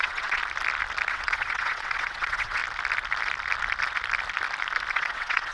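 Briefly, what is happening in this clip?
Crowd applauding: a steady, dense round of clapping.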